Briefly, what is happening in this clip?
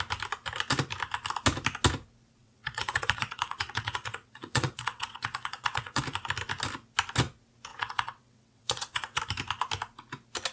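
Typing on a Corsair K65 mechanical keyboard with red linear switches.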